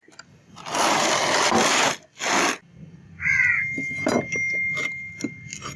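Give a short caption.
Handling noises on a concrete floor as a wooden mould frame and a cleaver are set down.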